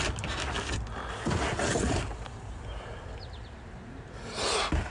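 Cardboard toy boxes being handled and shifted: soft rustling with a few knocks, about one and a half seconds in, at two seconds, and near the end.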